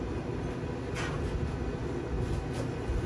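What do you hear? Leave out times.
Steady low rumble with a few knocks and thumps as cedar planks of smoked salmon are lifted off the racks of a pellet smoker.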